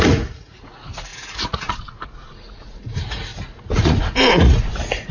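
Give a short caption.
Bumping and handling noise from a fiberglass-covered foam console being carried onto a boat, with two loud noisy stretches.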